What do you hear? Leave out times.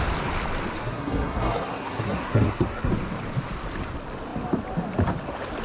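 Fast river water rushing and splashing around a two-person canoe as it is paddled through a small rapid, with paddle strokes in the water and wind buffeting the microphone.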